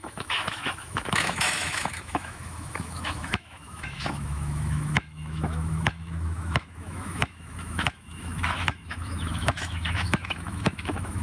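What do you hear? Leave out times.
Basketball being dribbled on an outdoor hard court.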